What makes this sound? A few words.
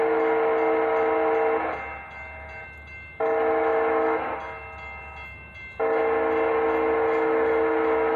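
train horn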